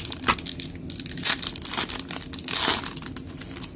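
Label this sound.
foil wrapper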